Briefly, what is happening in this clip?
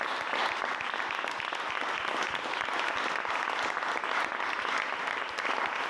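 Audience applauding, dense steady clapping that keeps up at an even level.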